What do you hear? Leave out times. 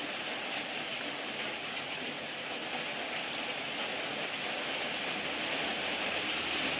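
Steady hiss of rain.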